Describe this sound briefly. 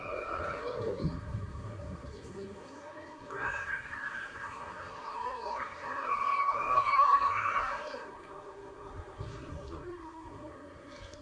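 Domestic cats caterwauling in a fight standoff.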